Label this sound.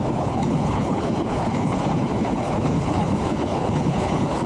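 level crossing alarm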